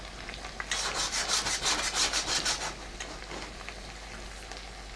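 Butter sizzling softly in a wok with ravioli frying in it. About a second in, a quick rhythmic rasping rub runs for about two seconds, then the soft sizzle continues.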